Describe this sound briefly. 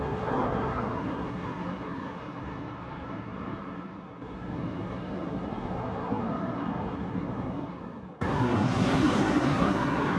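Road traffic noise.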